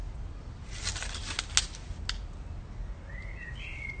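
Outdoor ambience with a steady low rumble and a few short clicks, then a bird calling near the end, one short arching call.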